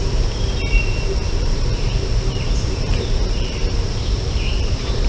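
Outdoor creek ambience: a steady high-pitched insect drone with scattered short bird chirps over a low, steady rumble.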